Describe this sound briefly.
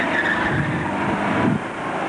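Mitsubishi Pajero engine revving hard while the SUV churns through deep mud, wheels spinning and throwing mud; the engine note rises and falls.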